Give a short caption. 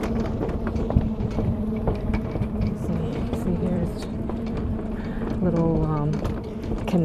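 A steady low mechanical hum.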